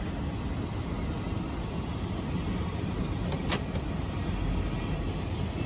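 Low, steady rumble of a Union Pacific freight train passing the level crossing ahead, heard from inside a stopped car's cabin. Two brief clicks a little past the middle.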